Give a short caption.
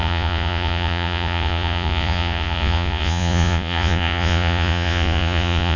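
Heavy diesel engines running steadily: the Mahindra 575 DI tractor's four-cylinder engine and a JCB 3DX backhoe loader at work.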